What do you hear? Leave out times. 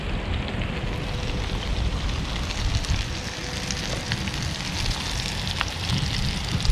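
Cornmeal-breaded snook frying in hot oil: a steady sizzle full of small crackles and pops.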